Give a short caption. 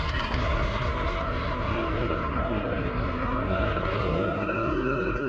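A drift car's engine held high in the revs.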